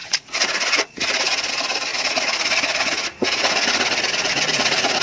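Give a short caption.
Airbrush spraying paint.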